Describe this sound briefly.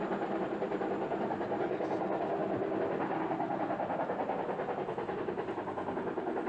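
A steam-hauled passenger train running past on the rails.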